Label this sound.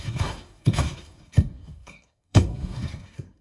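hammer drill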